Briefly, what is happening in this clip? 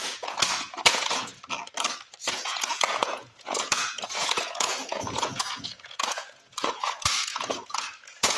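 Silver model car being crushed under foot by model cars strapped to the feet: repeated crunching, cracking and clinking of metal and plastic as it breaks apart, with small pieces falling on a concrete floor.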